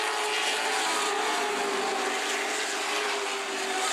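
A pack of short-track super trucks racing past, their engines blending into one loud, steady drone.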